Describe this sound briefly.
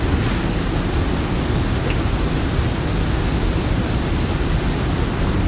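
Steady, even rushing background noise outdoors, with a few faint clicks.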